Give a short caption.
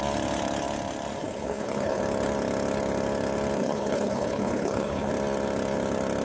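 Small boat's engine running steadily as the fiberglass skiff moves along.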